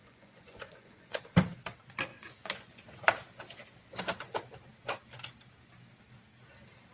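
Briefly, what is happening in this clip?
Irregular clicks and light knocks from handling wires, connectors and plastic and metal parts inside an opened LCD projector.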